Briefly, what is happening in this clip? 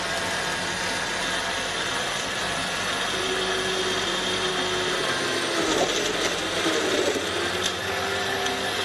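Blender attachment on a stand kitchen machine running, blending frozen strawberries and watermelon with juice into a thick smoothie. It starts suddenly and runs steadily.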